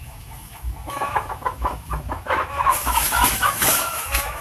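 Chickens clucking in a quick run of repeated calls that builds to its loudest about three seconds in.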